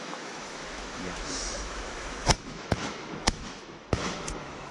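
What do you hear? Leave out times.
Shotgun shots on a driven pheasant shoot.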